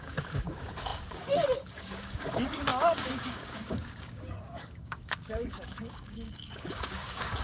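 A large blue catfish splashing at the water's surface beside the boat as it is brought up to the net, with faint excited voices.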